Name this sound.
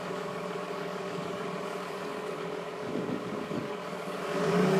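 diesel engine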